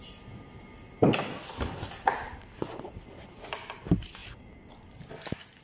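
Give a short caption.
Curtain fabric rustling as it is handled, with several sharp knocks and clacks.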